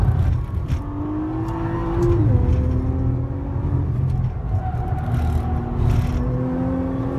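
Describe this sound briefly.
Nissan GT-R's engine heard from inside the cabin at track pace, over a heavy low rumble.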